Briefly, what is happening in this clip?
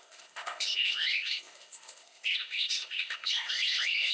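Budgerigars chattering and warbling: a fast, continuous run of high chirps and squawks.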